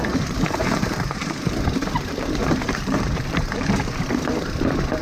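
Mountain bike rolling over a rocky, stony trail: tyre noise over loose stones with many irregular clicks and knocks as the bike jolts over the rocks.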